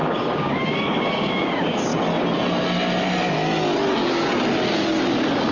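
Several dirt-track Sportsman race cars running at full throttle in a pack, a loud, dense engine noise throughout. The engine pitch rises and falls as the drivers get on and off the throttle through the turns.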